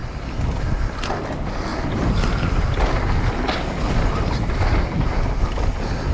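Wind rushing over the microphone of a mountain biker's onboard camera during a fast descent, mixed with the tyres rolling over dirt and gravel. A few light knocks come through about one and a half, two and a half and three and a half seconds in.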